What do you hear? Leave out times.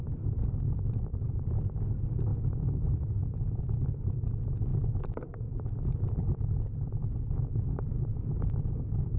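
Wind buffeting the microphone of a camera on a mountain bike moving at speed, a steady low rumble, with the bike's clicks and rattles over a rough gravel and dirt trail.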